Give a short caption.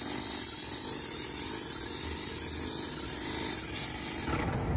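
Airless paint sprayer gun spraying paint.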